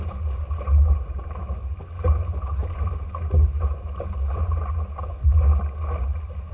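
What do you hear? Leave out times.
Sailing trimaran under way: wind buffeting the bow-mounted camera's microphone as an uneven low rumble, with water rushing past the hulls and a few louder splashes.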